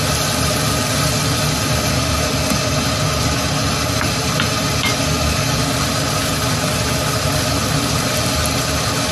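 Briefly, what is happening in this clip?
Chopped onion and cherry tomatoes sizzling as they fry in a nonstick pan, stirred with a wooden spatula.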